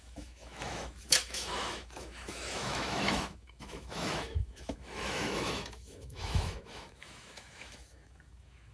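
A heavy stereo receiver-amplifier being handled and turned around on carpet: irregular rubbing and scraping, a sharp click about one and a half seconds in, and dull low thumps around four and a half and six and a half seconds in.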